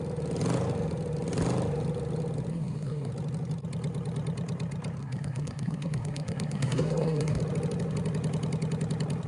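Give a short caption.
A 1974 Kawasaki Z1B 900's air-cooled inline four-cylinder engine, run out of the frame on open header pipes. It is running loud and steady.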